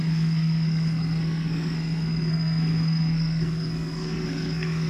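Small high-speed CNC milling machine running. It gives a steady low hum with a fainter, steady high-pitched whine above it.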